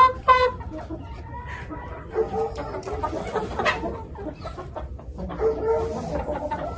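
A rooster crowing, its long held call ending about half a second in, followed by fainter scattered clucks and short calls from chickens.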